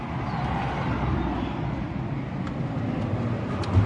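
Steady traffic and vehicle noise with an engine hum, a few light clicks of metal hand tools, and a dull thump about four seconds in.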